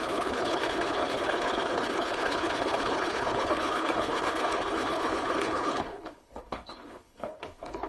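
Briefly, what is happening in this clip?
Bernina sewing machine stitching at a steady speed, basting across the raw edge of a shirt collar.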